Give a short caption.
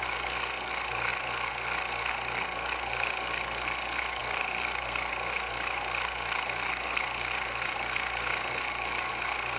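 Electric rotary vane vacuum pump switching on and running steadily with a fast, even mechanical rattle over a low hum, pumping the air out of a bell jar.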